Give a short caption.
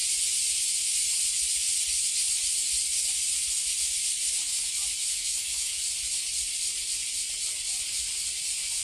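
A loud, steady high-pitched hiss that slowly fades, with faint voices underneath.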